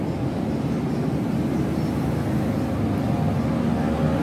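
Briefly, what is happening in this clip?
Steady low rumble of vehicle traffic.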